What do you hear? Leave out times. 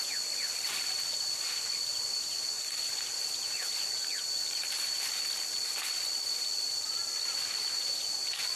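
Dry corn leaves and stalks rustling, with scattered crisp snaps as ears of corn are broken off the plants by hand. Under it runs a steady high-pitched hum.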